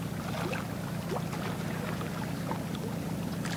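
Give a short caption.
Steady low drone of ship engines on the water, even throughout, with scattered faint clicks.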